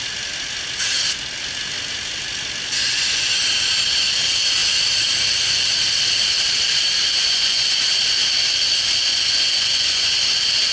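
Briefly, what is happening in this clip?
Toyota Tundra 4.7-litre V8 idling under the hood with a steady hiss.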